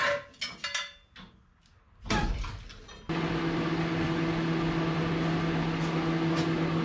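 A few light clicks and one heavy thump, then a machine's steady motor hum starts suddenly about three seconds in and runs on.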